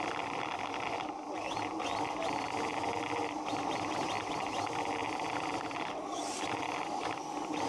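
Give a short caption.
Motor and drivetrain of a small vehicle running, picked up by a camera mounted on it: a steady whine of several held tones over a rushing noise, shifting slightly in pitch.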